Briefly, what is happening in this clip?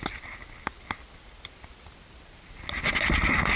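Camera handling noise: clothing and pack gear rubbing and knocking against the camera's microphone as it is moved.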